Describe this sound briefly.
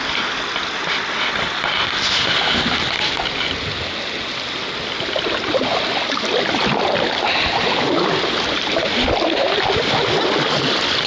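Water trickling and gurgling.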